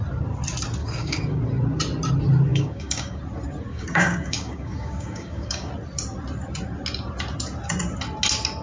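Small metallic clicks and ticks at irregular intervals as the nuts are refitted and tightened on the end-cover bolts of a monoblock water-pump motor. One sharp click about four seconds in is the loudest, with a quick run of clicks near the end.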